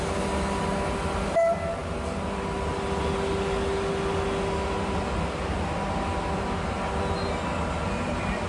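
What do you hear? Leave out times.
Class 269 electric locomotive standing still with its on-board equipment running: a steady hum carrying several held tones.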